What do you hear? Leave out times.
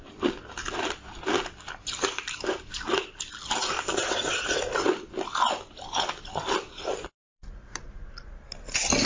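Close-miked biting and crunching of frozen ice: rapid, crisp cracks as pieces are bitten off and chewed.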